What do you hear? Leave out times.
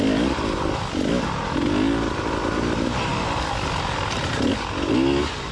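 Enduro motorcycle engines revving up and down again and again.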